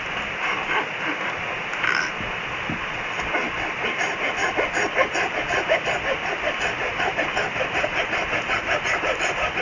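Hand saw cutting through wood in steady back-and-forth strokes, which become more regular and stronger about three and a half seconds in.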